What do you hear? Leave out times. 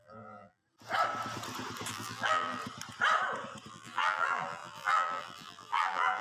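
Dogs barking aggressively at each other in a confrontation.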